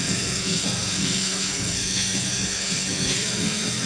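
Steady electrical buzz made of many tones at once, from a machine running in a small room. A brief sharp click sounds right at the start.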